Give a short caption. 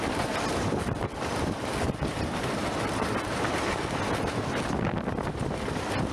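Narrow-gauge passenger train running along the line: a steady rumble of wheels and carriages with irregular clacks over the rails, and wind on the microphone.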